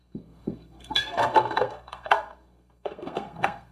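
Clear plastic lid of a food processor being handled and fitted onto its bowl: a run of plastic clatters and knocks, then a second shorter cluster about three seconds in.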